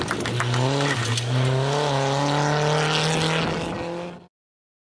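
Škoda Fabia S2000 rally car's two-litre four-cylinder engine pulling hard at high revs, its pitch climbing over the first two seconds and then holding. The sound cuts off suddenly near the end.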